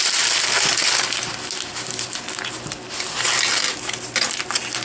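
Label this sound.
aluminium foil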